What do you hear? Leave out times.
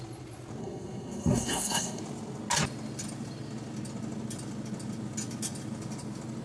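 Knife chopping on a bamboo cutting board, cutting tomato and kale.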